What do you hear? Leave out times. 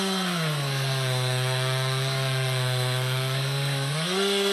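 Stihl two-stroke chainsaw at full throttle, cutting into the base of a tree trunk in a felling cut. The engine pitch sags and recovers over and over as the chain bogs in the wood.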